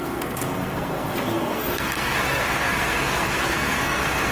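Vehicle engine idling, a steady low drone with no sirens sounding.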